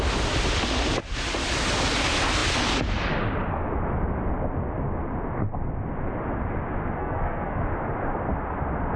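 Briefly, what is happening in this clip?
Wind buffeting an action camera's microphone, mixed with the rush of a wakeboard over water, as the rider is towed by the cable: a loud, steady noise with heavy rumble.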